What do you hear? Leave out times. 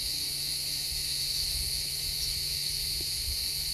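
Steady high buzzing of insects, cicadas in the pine trees, with a gusty low rumble of wind on the microphone.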